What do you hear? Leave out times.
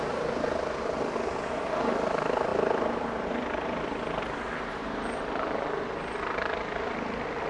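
Street traffic on a busy multi-lane city avenue, cars and motorcycles passing steadily.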